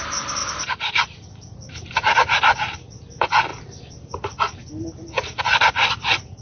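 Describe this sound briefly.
Insects trilling steadily and fast.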